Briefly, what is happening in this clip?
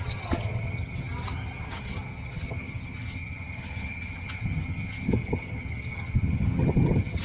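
Footsteps and scuffs on concrete with scattered light taps, over a steady high-pitched drone.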